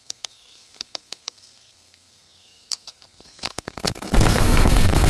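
A few scattered sharp ticks, then about four seconds in a sudden, very loud, dense crackling rustle of leaves handled right against the microphone.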